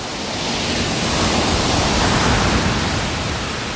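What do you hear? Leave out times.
Seaside outdoor ambience.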